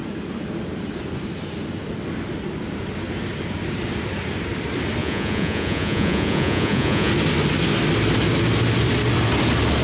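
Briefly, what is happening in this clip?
Diesel-electric freight locomotives (DFT 7064 and DXB 5108) approaching and passing close by.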